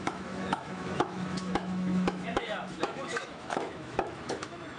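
A large curved knife chopping and cutting stingray flesh on a wet chopping block, with sharp strikes about twice a second.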